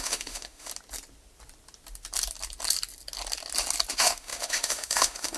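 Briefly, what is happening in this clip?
Foil wrappers of Panini Select football card packs being torn open and crumpled by hand, in about six separate bouts of crinkling.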